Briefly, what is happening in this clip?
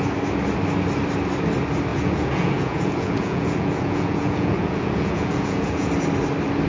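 Graphite pencil shading on sketchbook paper: a continuous scratchy rubbing of quick strokes, over a faint steady low hum.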